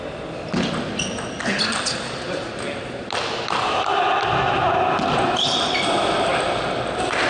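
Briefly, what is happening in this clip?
Table tennis rallies: a celluloid-type ball clicking off rubber-faced rackets and the table in quick sharp taps, several points' worth, with voices between the rallies.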